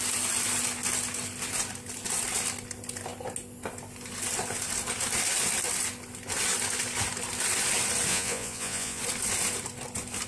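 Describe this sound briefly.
Kitchen handling sounds over a steady low hum: a few sharp clicks and knocks of things being set down.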